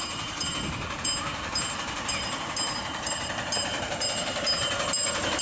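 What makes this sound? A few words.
steam train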